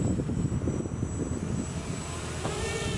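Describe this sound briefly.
Walkera Runner 250 racing quadcopter's brushless motors buzzing in flight, the pitch surging up and down in swells as the throttle is worked.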